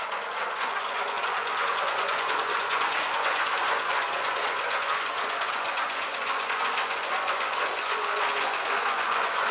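Mamod Brunel vertical-boiler live steam locomotive running under steam with a short train, its exhaust beating fast and evenly over a steady hiss.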